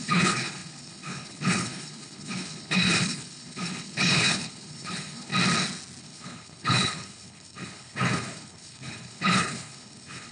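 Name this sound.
breathing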